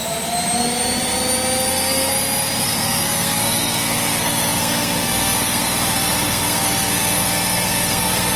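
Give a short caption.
Hotwired brushed universal motor of a Currys Essentials washing machine, run on a variac: its whine climbs in pitch as it speeds up, holds steady.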